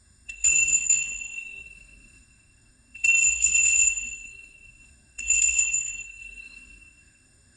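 A small, high-pitched bell rung in three bursts. Each burst has several quick strikes, then the bell rings on and fades over a second or two.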